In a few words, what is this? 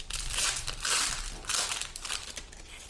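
foil wrapper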